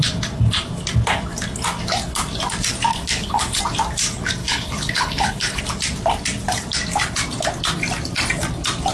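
A cat pawing at the water in a filled bathtub: a quick, steady run of small splashes and plinking drips, about three or four a second.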